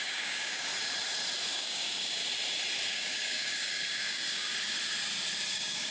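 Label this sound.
jet engine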